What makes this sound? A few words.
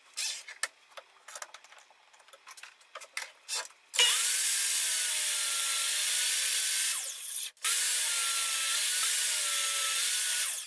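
miter saw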